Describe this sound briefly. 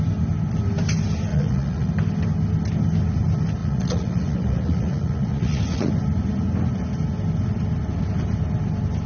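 Diesel engine of a Philtranco bus idling steadily as it creeps up to the fuel tank.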